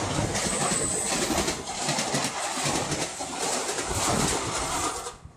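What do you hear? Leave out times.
Passenger train coaches passing at speed close by.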